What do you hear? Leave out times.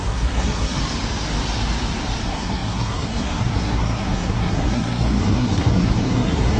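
Road traffic on a wet road.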